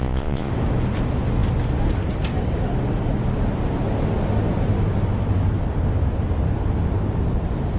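Steady low rumble of wind and road noise picked up by a camera mounted on a moving bicycle, with city traffic mixed in. A few light ticks in the first couple of seconds.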